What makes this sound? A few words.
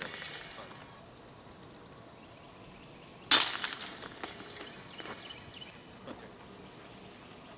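disc golf basket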